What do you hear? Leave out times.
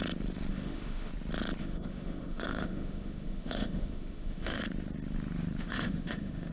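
Domestic cat purring steadily.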